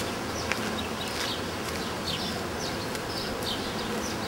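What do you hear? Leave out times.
Outdoor ambience: small birds chirping over and over.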